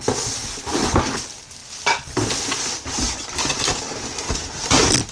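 Plastic wrapping crinkling as wrapped glass slow-cooker lids are pulled out of foam packing. Scrapes and knocks from the packing are heard throughout, the loudest about five seconds in.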